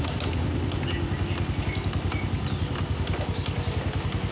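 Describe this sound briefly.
Honda Supra motorcycle's single-cylinder four-stroke engine idling steadily with a fast, even beat.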